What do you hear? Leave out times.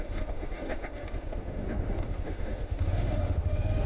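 Motorcycle engine running at low speed over a rough dirt track, under a heavy low rumble, with a few knocks from the bike jolting over ruts.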